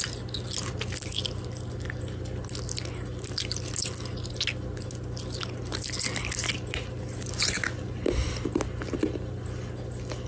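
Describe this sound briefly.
Close-up chewing and crunching of candy in the mouth: irregular sharp clicks and crackles, over a steady low hum.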